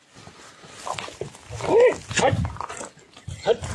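A few short, separate vocal calls, the loudest about halfway through, over low rumbling.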